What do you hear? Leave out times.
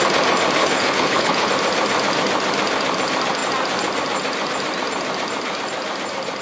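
Multi-head industrial embroidery machine running, a fast, dense clatter of many needles stitching.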